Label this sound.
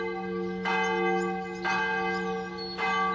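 church bell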